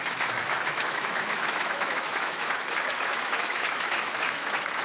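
A crowd applauding: dense, steady clapping of many hands.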